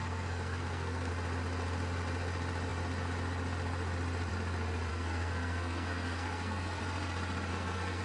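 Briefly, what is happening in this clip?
Heavy diesel engine of earthmoving machinery running steadily.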